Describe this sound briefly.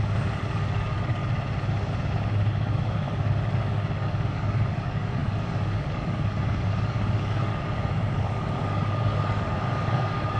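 Airbus AS532 AL Cougar helicopter running on the ground, its main and tail rotors turning: a steady low rotor drone with the high, even whine of its twin Turbomeca Makila turboshaft engines.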